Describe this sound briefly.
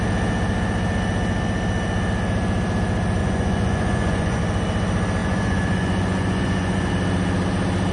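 EMD 645F7B two-stroke diesel generator engine running steadily, a loud, even machinery din with a thin steady high whine over it.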